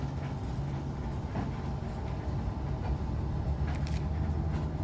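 Moving intercity express bus heard from inside the cabin near the front: a steady low engine drone under road noise.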